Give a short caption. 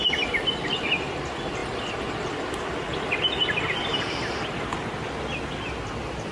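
Open hillside ambience: scattered bird chirps and short calls come and go over a faint, steady low background noise.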